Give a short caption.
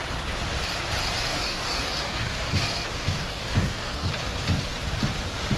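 Truck-mounted concrete boom pump running steadily while pumping concrete into wall forms.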